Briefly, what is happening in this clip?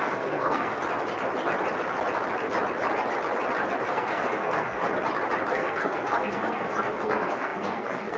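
Audience applauding.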